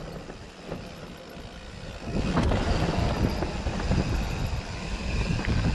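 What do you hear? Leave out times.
A mountain bike ridden fast along a dirt singletrack: tyres rolling over dirt and roots, the bike rattling, and wind rushing over the microphone.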